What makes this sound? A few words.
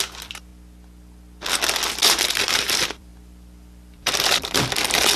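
plastic bag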